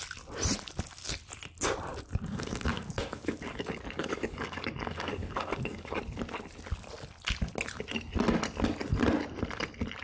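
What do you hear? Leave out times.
Close-miked eating sounds: crunching bites and wet chewing of food, in a dense run of small clicks and crackles that swell several times.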